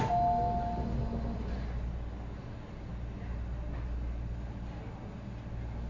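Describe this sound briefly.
Metro Cammell EMU standing at a station platform, its on-board equipment keeping up a steady low hum.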